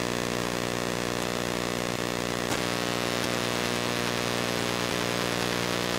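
A faint, steady electrical or machine hum with a hiss over it, unchanging throughout.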